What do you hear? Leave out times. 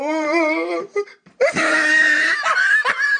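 A person laughing hard: a long wavering drawn-out sound.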